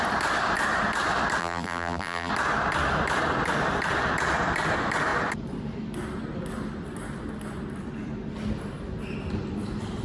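A table tennis ball bounced over and over at an even pace of about three sharp pings a second, with a steady hiss under it. Both stop together about five and a half seconds in.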